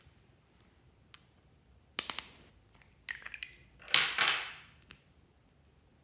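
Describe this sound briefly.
Small hard plastic lipstick tubes clicking and rattling as they are handled and uncapped.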